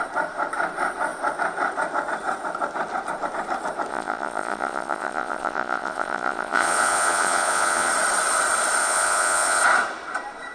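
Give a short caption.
Steam-locomotive sound from the ESU LokSound 5XL decoder in a 1:32 Gauge 1 model of the Class 52.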